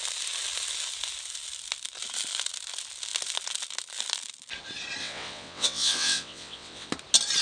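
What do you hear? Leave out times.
Water poured into a hot aluminium karahi of oil with nigella seeds and green chillies, hitting the oil with a loud sizzling hiss that settles into a steady sizzle.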